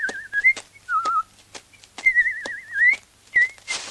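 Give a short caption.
A man whistling a wavering tune with trills over a steady patter of footsteps.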